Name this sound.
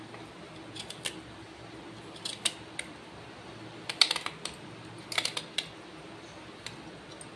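fruit peeler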